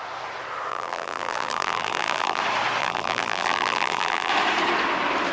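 A vehicle passing on the highway: tyre and engine noise swells to a peak about four seconds in, then fades.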